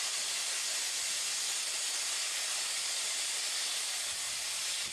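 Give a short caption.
LSWR M7 class tank locomotive 30053 blowing steam from its open cylinder drain cocks.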